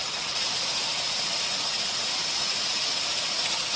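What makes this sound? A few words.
machine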